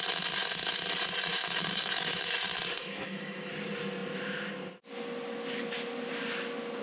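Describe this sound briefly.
Wire-feed welding arc from a Migmax 215 running .035 dual-shield (gas-shielded flux-core) wire on steel.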